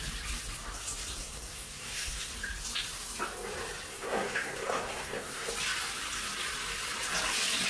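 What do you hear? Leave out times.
Water running and splashing in a shower stall while the glass screen is being cleaned.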